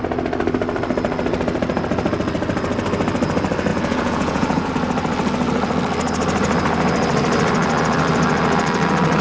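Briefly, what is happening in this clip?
Robinson light helicopter hovering and hover-taxiing low, with a steady rotor and engine sound.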